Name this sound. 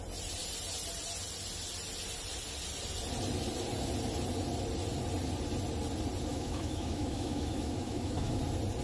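griddle sizzling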